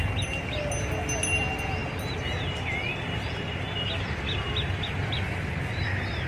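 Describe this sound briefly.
Birds chirping in quick runs of short rising and falling notes.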